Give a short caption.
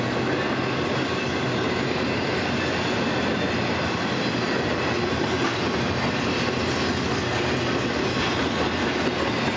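Freight train cars loaded with trailers and containers rolling steadily past: continuous, loud noise of steel wheels on the rails.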